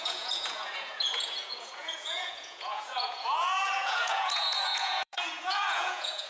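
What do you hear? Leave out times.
Basketball game on a gym court: sneakers squeaking on the hardwood and the ball bouncing, in an echoing hall.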